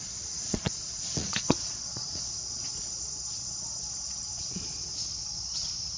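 Steady, high-pitched chorus of insects buzzing. A few short, sharp clicks or crunches sound about a half and one and a half seconds in.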